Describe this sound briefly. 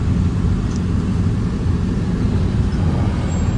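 Steady low rumble of a vehicle on the move, engine and road noise heard from inside.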